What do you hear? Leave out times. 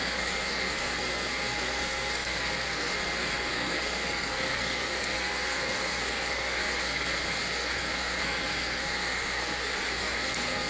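Steady background hiss with a few faint steady hum tones and no distinct sound events: the room tone of the recording.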